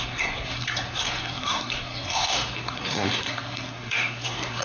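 Close-miked eating of sauced chicken wings and ranch-dipped celery: wet chewing and smacking with many small clicks, and a sharper crunch about four seconds in.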